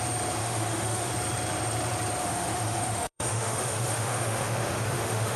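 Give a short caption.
Small turbine helicopter running close by, with a steady high turbine whine over the rotor noise.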